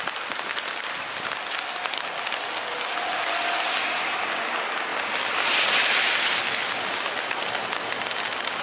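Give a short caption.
Heavy rain falling in a steady hiss.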